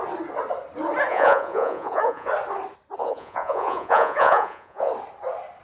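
Several XXL American bully dogs in kennel runs barking, one bark crowding on the next, with a short break about three seconds in.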